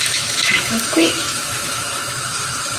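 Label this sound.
pouring sauce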